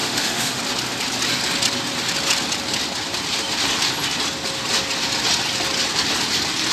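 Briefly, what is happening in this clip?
Diesel-hauled container freight train passing close by.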